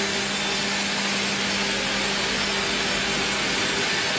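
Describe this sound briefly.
Sawmill bandsaw line running: a steady hiss with a constant low machine hum.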